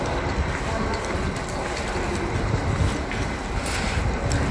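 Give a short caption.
Wind buffeting the phone's microphone in irregular low gusts, over faint background noise.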